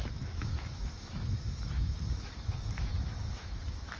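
Footsteps crunching on a gravel road at a walking pace, roughly two steps a second.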